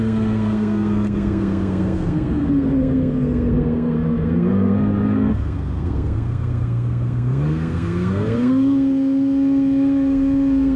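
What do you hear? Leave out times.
Polaris Switchback Assault snowmobile's two-stroke engine under way, its pitch rising and falling as the throttle is worked.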